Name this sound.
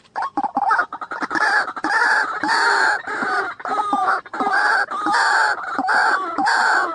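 waterhen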